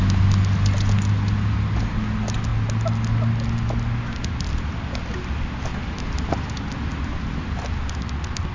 Nea Paralia (Garden of Sound), Thessaloniki, Greece - Playing with sound sculptures during a sounwalk with friends
The Garden of Sound has a lot of sound sculptures, we had a great time with them during a soundwalk for World Listening Day 2012.
Salonika, Greece, 19 July 2012